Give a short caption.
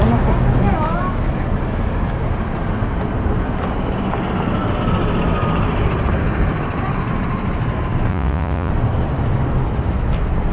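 Roadside street noise.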